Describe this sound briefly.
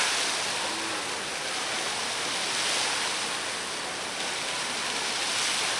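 Fountain jets spraying and splashing back into a lake.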